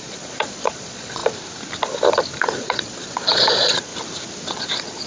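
Irregular sharp clicks, about a dozen spread over the first three seconds, then a brief crunching rustle about three and a half seconds in.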